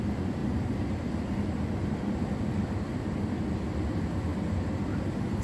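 Steady low rumble of running machinery, even throughout with no distinct knocks or changes.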